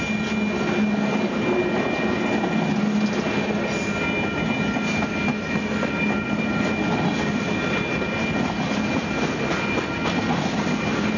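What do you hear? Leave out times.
Freight train cars rolling past at close range: the steady rumble and clatter of steel wheels on the rails, with a high wheel squeal held throughout.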